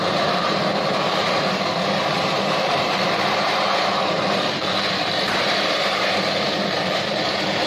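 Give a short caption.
Steady, loud buzzing hiss of an electrical short circuit arcing on an electric suburban train at the platform.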